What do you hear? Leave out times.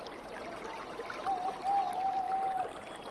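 Steady rush of a waterfall and stream water over rocks.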